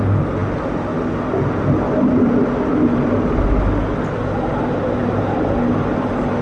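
Steady low background rumble with a faint continuous hum, and a single small tick near the end.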